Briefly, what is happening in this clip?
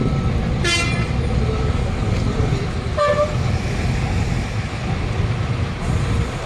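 Buses idling and moving with a steady engine rumble, broken by a few short horn toots.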